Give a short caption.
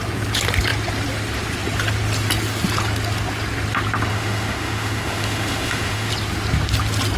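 Muddy floodwater trickling at a culvert inlet blocked with dead branches, with scattered light clicks and snaps from twigs being handled.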